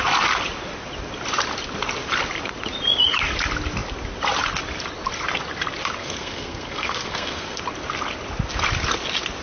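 Hands groping through shallow muddy water and soft mud: irregular small splashes, sloshes and squelches.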